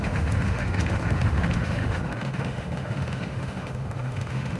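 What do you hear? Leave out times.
A pot of chicken and sour bamboo shoot curry boiling hard with the lid off: a steady bubbling and crackling of simmering broth.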